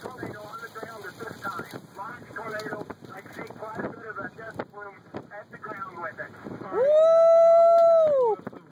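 Excited voices talking over wind, then a loud, drawn-out shout held on one pitch for about a second and a half near the end.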